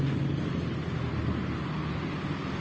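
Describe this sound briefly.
Road traffic on a busy city street.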